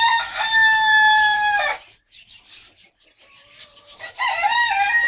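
A rooster crowing twice: a long, held call of about two seconds, then a second crow starting near the end.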